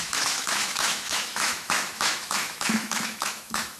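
A congregation clapping their hands, a quick run of claps several a second that dies away near the end.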